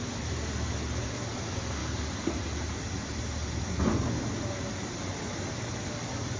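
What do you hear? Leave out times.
Injection blow moulding machine running a two-cavity HDPE bottle cycle: a steady machine hum.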